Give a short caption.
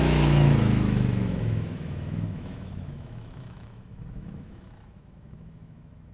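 Motorcycle engine started, idling with three quick blips of the throttle.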